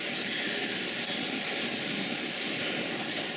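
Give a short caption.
Steady hiss of background room noise.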